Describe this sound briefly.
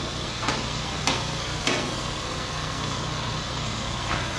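Sledgehammer blows on a steel beam, each a sharp metallic clang with a ringing tail: a few scattered strikes.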